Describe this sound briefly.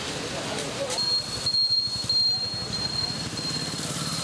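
Street traffic.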